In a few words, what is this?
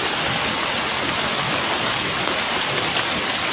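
rain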